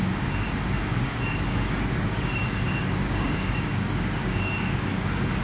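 Steady background hum and hiss, with a faint high-pitched beep repeating about once a second.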